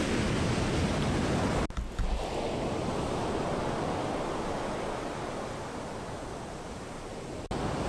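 Ocean surf breaking and washing up the beach, a steady rushing wash of waves. The sound cuts out briefly twice.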